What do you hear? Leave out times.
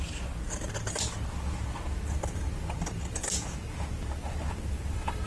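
Scissors trimming felt lining: faint snips.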